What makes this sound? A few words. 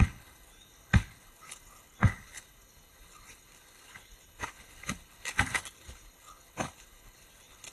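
plank thud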